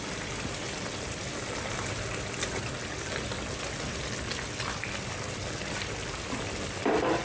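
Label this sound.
frying pan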